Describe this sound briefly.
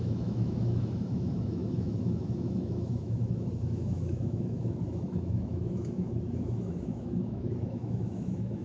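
Ryko Voyager II rollover car wash machinery heard from inside the car.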